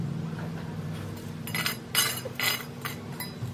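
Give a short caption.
Potting work: soil and a small hand trowel handled around a plant pot while transplanting a syngonium, giving scattered taps and clinks.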